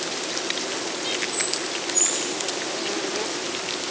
Hornby Island, BC, Canada - Thatching ants, forest ambience
Very active thatching ant mound, with birds and forest ambience. Ants close-miked with LOM omni capsules, into Tascam DR-680mkII recorder.